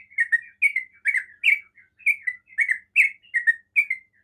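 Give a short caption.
Yellow-vented bulbul singing its rapid bubbling chatter (the 'ropel' style).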